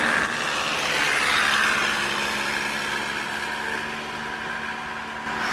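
Steady outdoor road-traffic noise: a hiss with a faint low engine hum, swelling briefly near the end.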